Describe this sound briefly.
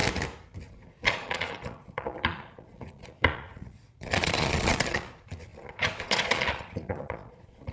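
A deck of cards being riffle-shuffled on a wooden table, over and over.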